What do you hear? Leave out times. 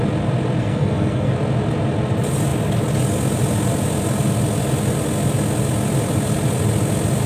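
Covered pot of vegetable curry cooking on the stove, with a steady low bubbling rumble under a glass lid.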